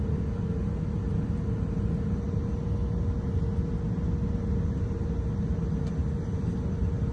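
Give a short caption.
Steady cabin noise of an airliner taxiing, heard from inside the cabin: a low rumble with a constant mid-pitched whine from the engines.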